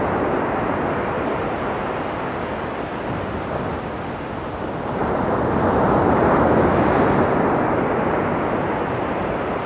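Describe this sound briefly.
Ocean waves breaking and washing up a sandy beach.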